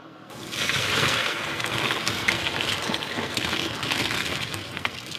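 Hot water and blanched potato fries poured from a pot into a metal colander, the water gushing and splashing through. It starts about half a second in, is loudest just after, and slowly trails off near the end.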